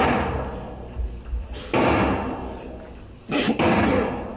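Davul, the large double-headed Turkish drum, struck in slow single beats: one at the start, another about two seconds in, then two quick beats near the end, each ringing out and fading in the hall. It is the town crier's drum calling the people to attention.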